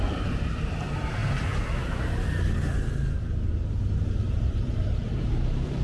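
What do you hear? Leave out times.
Street ambience with a steady low rumble of motor traffic.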